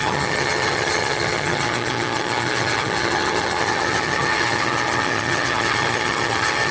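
Weistek IdeaWerk Plus 3D printer running a print: a steady hum and whine from its motors as the print head and build platform move, with the tones shifting slightly shortly after the start.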